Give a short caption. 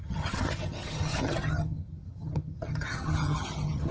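Cologne packaging being handled: scraping and sliding of cardboard with several sharp clicks and knocks.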